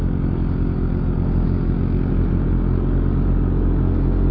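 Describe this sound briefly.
Vehicle engine running steadily under load, pulling up a steep uphill road.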